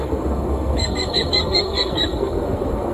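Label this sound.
bird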